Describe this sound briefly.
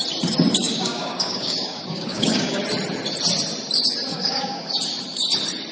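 Indoor basketball game in play: sneakers squeaking on the court and a ball bouncing, in short sharp sounds scattered through the gym's echo, with scattered voices.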